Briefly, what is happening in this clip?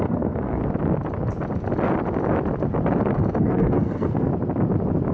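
Wind buffeting the microphone: a continuous rushing noise that rises and falls in gusts, with crackles through it.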